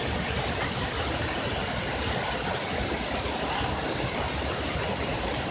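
Waterfall rushing steadily as it plunges into a pool: an even, unbroken wash of water noise.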